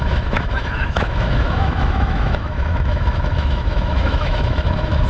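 Wind buffeting a phone's microphone on board a moving yacht: a loud, churning rumble with a faint steady drone underneath and a few light clicks.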